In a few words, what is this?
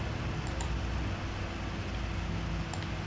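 computer mouse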